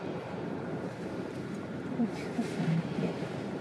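Steady low hum inside a stationary car, with faint rustling of clothing and a few soft murmurs about halfway through.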